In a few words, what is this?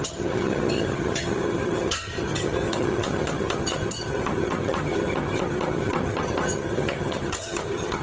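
hand tool tapping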